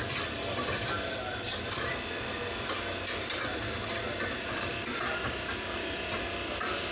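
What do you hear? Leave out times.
Irregular light clicks and knocks of kitchen utensils and cookware being handled, over a steady hum.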